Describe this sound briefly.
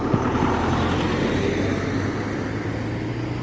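Road traffic.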